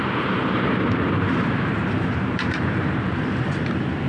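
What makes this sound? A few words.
turboprop airliner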